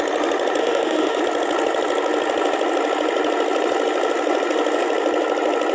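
Farm tractor's engine running steadily with a fast, even pulsing chatter as the tractor works through a flooded rice paddy on cage wheels during a second round of tillage.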